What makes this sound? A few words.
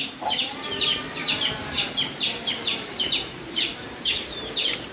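bird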